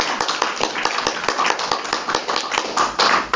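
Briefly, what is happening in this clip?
A small audience applauding.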